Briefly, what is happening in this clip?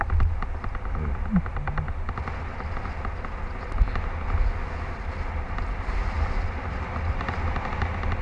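Wind buffeting the camera's microphone on a fast road-bike descent.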